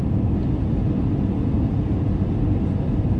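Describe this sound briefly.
Airliner cabin noise heard from inside the cabin during the descent to land: a steady low rumble with no change in level.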